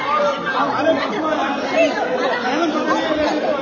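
Many people talking over one another at once, a continuous jumble of overlapping voices in a packed crowd.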